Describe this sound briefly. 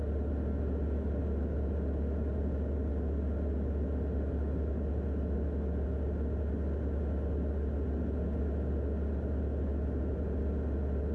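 Steady drone of a Van's RV-12iS light aircraft in cruise: its Rotax 912iS engine and propeller, with rushing airflow, at an even level.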